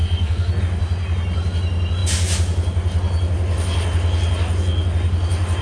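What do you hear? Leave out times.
A locomotive's engine idling out of sight: a deep, steady pulsing hum.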